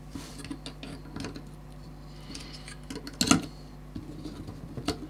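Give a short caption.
Small clicks, taps and rustles of hands handling a carbon-fibre quadcopter frame and working thin receiver antenna wires under it.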